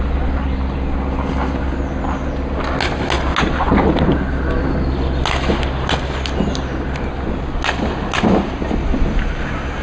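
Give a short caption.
Paintball markers firing.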